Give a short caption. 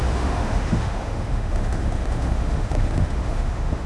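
A car driving along, heard from inside the cabin: a steady low rumble of engine and tyres on the road, with a few slightly louder bumps along the way.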